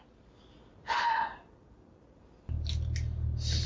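A person's breathy exhale about a second in. Past the middle a low steady drone sets in, with a few light clicks and a short rustle near the end as a plastic Blu-ray case is slid off a shelf.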